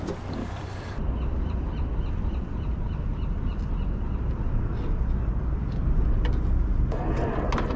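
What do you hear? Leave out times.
Low rumble of wind on the microphone, with scattered sharp metal clicks and knocks from the stainless steel self-steering gear frame being worked loose.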